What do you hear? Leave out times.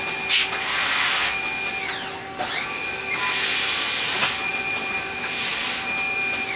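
Machine-shop machinery and power tools running.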